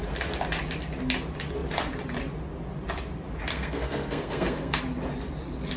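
A gauze pad and its paper wrapper being handled and folded by hand, with irregular crinkles and clicks over a low steady hum.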